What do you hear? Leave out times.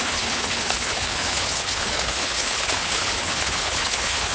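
Steady rain falling on garden foliage, with scattered close drops ticking.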